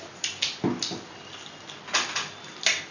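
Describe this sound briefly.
Close-up hand-eating sounds: fingers mixing and squishing rice with dal, with scattered short wet smacks of chewing and lips.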